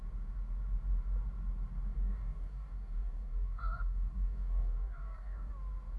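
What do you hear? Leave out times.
Wind buffeting the microphone of a camera carried aloft on a parasail rig, a steady low rumble.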